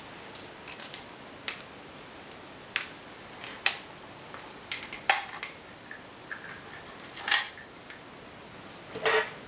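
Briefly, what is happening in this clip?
Small plastic and metal parts of a Silverback SRS airsoft rifle's bolt clicking and clacking as they are taken apart by hand and set down on a wooden workbench: scattered light taps.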